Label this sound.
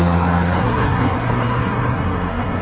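bus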